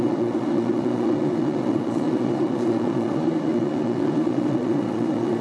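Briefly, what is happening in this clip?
Cabin noise of a Boeing 737-800 in flight, heard from a window seat: a steady, loud rush of jet engines and airflow with a constant low hum.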